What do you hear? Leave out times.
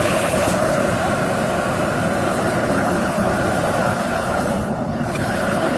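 Gas torch burners blowing a flame into the mouth of a large paper hot-air balloon to inflate it: a continuous rushing roar.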